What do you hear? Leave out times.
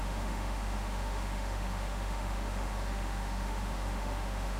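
Steady low hum with a constant hiss, unchanging throughout: background electrical or workshop drone.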